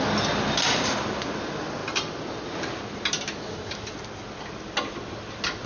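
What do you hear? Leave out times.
Scattered metallic clinks and clanks of hand tools and parts as a mechanic works on a Hyundai Elantra Sport's rear suspension during a coilover install.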